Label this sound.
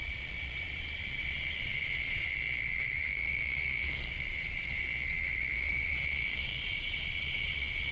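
insects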